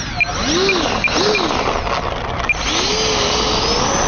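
Electric ducted fan of an FMS F-35 Lightning II 64mm EDF jet, with its brushless motor, blipped twice, each rise and fall in pitch short. About three seconds in, it spools up to a steady high whine at full throttle for a takeoff roll.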